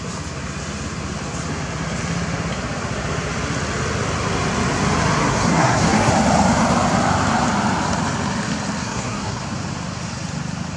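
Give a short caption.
A motor vehicle passing.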